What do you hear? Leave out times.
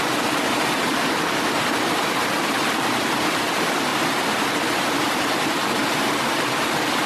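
Waterfall cascading down a rock face: a steady, unbroken rush of falling water.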